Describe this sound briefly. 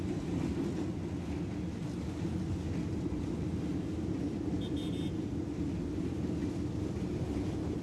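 Long freight train passing, a steady low rumble.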